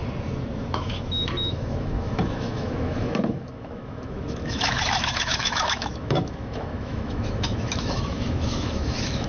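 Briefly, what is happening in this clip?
Kitchen work at a breakfast griddle: a few sharp knocks of pans and utensils and a short high beep.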